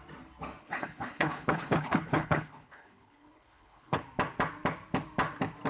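Hammer blows in two quick, even runs of about ten strikes each, roughly five a second, with a short pause between the runs.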